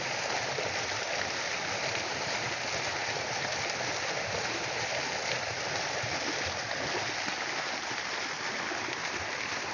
Fährweg, Rathen, Deutschland - Lichterbrunnen, light fountain
strolling around the fountain at night. It just has stopped its illumination of changing colors, mostly purple...
(Sony PCM D50 int. mics.)
Rathen, Germany